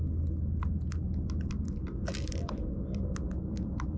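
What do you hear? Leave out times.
Eurasian tree sparrows pecking and cracking seed in plastic feeding trays close to the microphone: irregular sharp clicks and crunches of beaks on seed and plastic.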